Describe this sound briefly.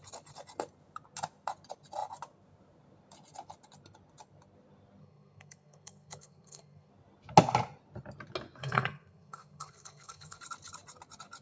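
Knife blade scraping mussel shells clean, a scratchy rasping in stretches with short pauses between strokes. A few sharper knocks stand out along the way.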